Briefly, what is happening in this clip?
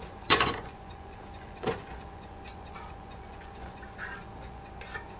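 Scattered sharp clinks and taps of metal utensils and a can against stainless steel cooking pots.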